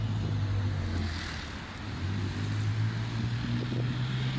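A low, steady mechanical drone that dips briefly about two seconds in, with a few faint clicks over it.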